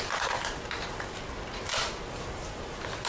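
Cat chewing and tearing a newspaper: faint, scattered crinkles and small rips of paper, with the loudest about two seconds in.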